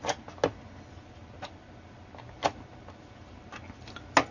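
Small offset (L- or Z-shaped) screwdriver working a low-set Phillips screw out of a gas range's control board a bit at a time: a few faint, sharp metal clicks at irregular intervals as the tool is reset for each short turn.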